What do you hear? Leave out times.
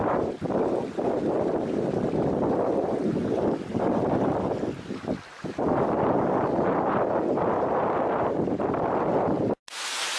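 Shallow mountain stream running over stones, a loud steady rushing noise that breaks off briefly a few times.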